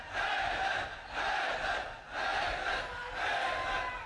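Large crowd of men chanting a religious slogan in unison, in four rhythmic swells about a second apart.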